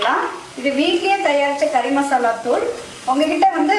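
Chopped onions sizzling in oil in a black kadai, stirred and scraped with a wooden spatula, with a woman's voice talking over it.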